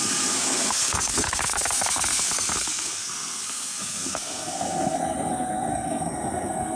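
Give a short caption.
Water rushing from a sheared-off fire hydrant, a continuous heavy torrent with spray splattering down.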